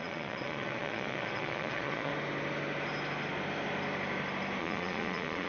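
An engine idling steadily, an even, unchanging hum.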